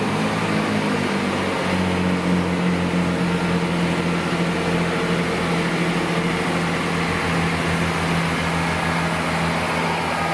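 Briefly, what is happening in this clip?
Networker Turbo diesel multiple unit approaching and passing close by: a low rumble that grows slowly.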